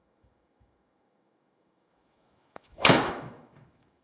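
A golf driver striking a ball off a tee indoors: one sharp, loud crack about three seconds in that rings out briefly in the room. The ball was caught low on the clubface.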